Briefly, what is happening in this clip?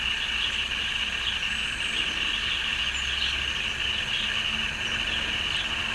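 Outdoor background noise.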